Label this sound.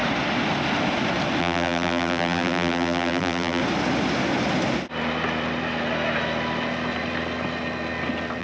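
combine harvester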